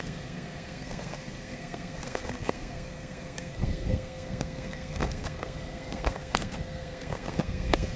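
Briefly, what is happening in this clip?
A steady mechanical hum with scattered sharp clicks and knocks.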